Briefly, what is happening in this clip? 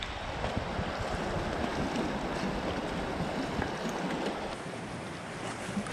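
Wind buffeting the microphone over the wash of sea waves breaking on shore rocks.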